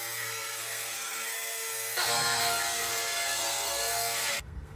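Makita cordless angle grinder running at speed as its disc cuts through a carpet-covered plastic interior trim panel. About two seconds in its steady whine steps up in pitch and gets louder, and near the end it stops abruptly.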